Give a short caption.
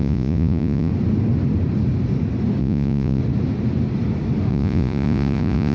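Empty open-top freight hopper cars rolling past, a steady rumble of steel wheels on the rails.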